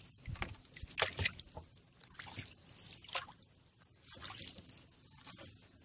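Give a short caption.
Canoe paddle strokes.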